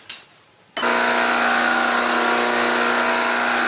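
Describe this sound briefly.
Upright belt grinder running with a steady hum as a small metal part is ground on its belt.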